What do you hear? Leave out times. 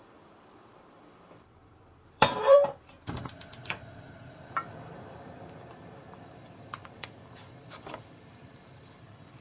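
Kitchen dishes and utensils being handled.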